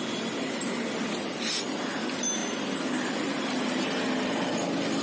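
Steady street traffic hum, with a few scattered knocks of a knife chopping green chillies on a wooden board, the clearest about one and a half seconds in.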